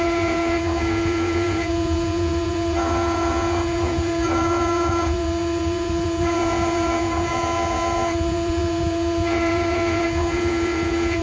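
CNC milling machine running as a small end mill cuts slots into a round metal shaft: a steady motor whine with higher tones that change every second or so as the machine moves.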